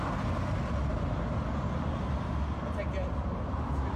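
Steady street traffic noise with a low rumble of vehicles, and faint voices in the background.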